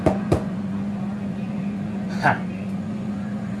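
A steady low kitchen hum, with two sharp knocks in the first half-second as a plastic squeeze bottle is handled and shaken over the pan.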